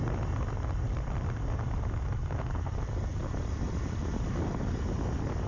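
Wind buffeting the camera's microphone on a moving road bike: a loud, steady noise that is heaviest in the low end.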